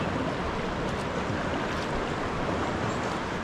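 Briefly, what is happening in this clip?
Sea water washing and lapping over rocks around a sea kayak.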